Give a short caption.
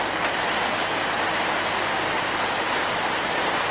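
Shallow mountain river rushing and splashing over and between boulders, a steady, even whitewater sound.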